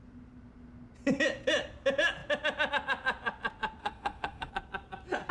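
A man bursts into loud, rapid laughter about a second in, a steady run of short 'ha-ha-ha' pulses about five a second, after a moment of quiet room tone.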